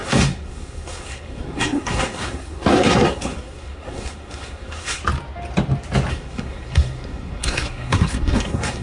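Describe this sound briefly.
Irregular plastic clicks and knocks from an inkjet printhead being handled and fitted into a printer.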